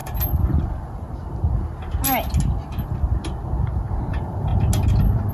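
Playground swing in motion, its chains clicking now and then with each swing, over a steady low rumble of wind on the microphone.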